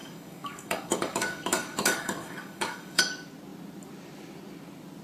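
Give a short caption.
A spoon stirring milk and chocolate syrup in a ceramic mug, clinking against the inside of the mug in a quick run of light strikes, a few of them ringing briefly.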